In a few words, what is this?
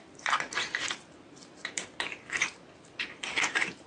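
slime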